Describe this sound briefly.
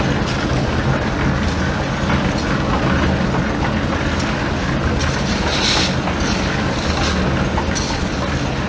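Engine-driven concrete mixer running, its engine droning steadily while the turning drum churns the mix, with scattered knocks and clatters from inside the drum.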